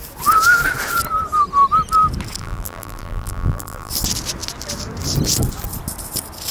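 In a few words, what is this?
whistling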